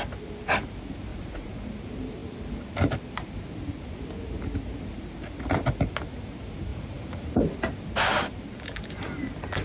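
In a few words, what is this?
fountain pen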